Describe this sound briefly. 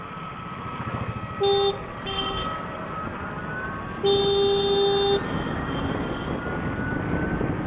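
Vehicle horn beeping in traffic.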